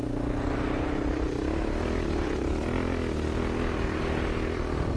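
Suzuki sport quad's engine running under steady throttle as it climbs a sand dune, its pitch dipping slightly about halfway through and then holding, with wind rumbling on the microphone.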